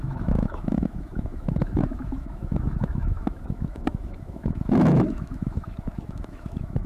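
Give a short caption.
Camera microphone held under shallow sea water: loud, muffled underwater rumble full of fine crackles and clicks.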